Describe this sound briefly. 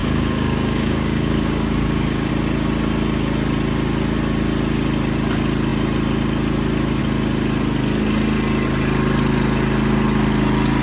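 Riding lawn tractor's engine running steadily, its pitch shifting slightly a few times.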